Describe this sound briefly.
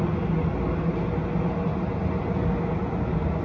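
MTR A-train electric multiple unit running at speed, heard from inside the carriage.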